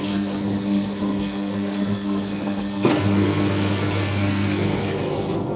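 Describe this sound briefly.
Bush front-loading washing machine running a wash cycle, its drum motor giving a steady hum as the laundry tumbles in the water.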